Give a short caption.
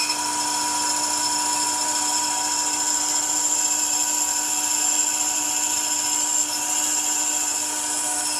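Benchtop bandsaw running with a steady whine while its blade cuts through a thick wooden blank.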